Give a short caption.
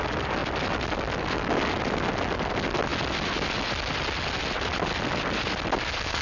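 Loud, steady wind rush buffeting a phone microphone on a moving motorbike, over the low rumble of the bike's engine and tyres on the road.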